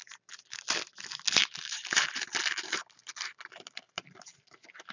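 A trading-card pack's shiny wrapper being torn open and crinkled by hand, in a dense run of crackles that thins out after about three seconds.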